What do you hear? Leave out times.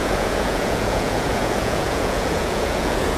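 Steady rushing of a shallow creek flowing over rocks and riffles.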